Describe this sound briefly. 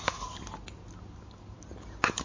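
Close-miked eating sounds of someone eating yogurt from a spoon: wet mouth noises and lip smacks, with scattered sharp clicks.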